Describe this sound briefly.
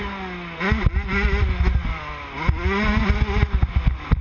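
2011 Yamaha YZ125's 125 cc single-cylinder two-stroke engine revving hard under riding, its pitch rising and falling over and over as the throttle is worked.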